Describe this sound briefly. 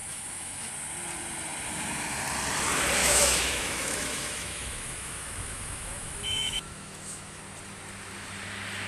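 A road vehicle passing close by on a highway.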